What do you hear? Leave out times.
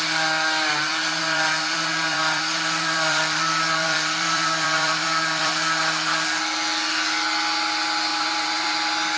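Oscillating cast saw with its dust-extraction vacuum running steadily as it cuts through a leg cast.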